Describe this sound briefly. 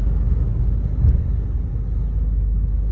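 Car driving slowly, heard from inside the cabin: a steady low rumble of engine and tyre noise.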